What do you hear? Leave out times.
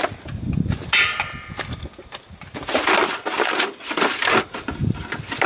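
Charcoal briquettes being handled and shifted in a thin disposable aluminum roasting pan: irregular crinkling of the foil pan and scrapes and knocks of briquettes against it, with short pauses.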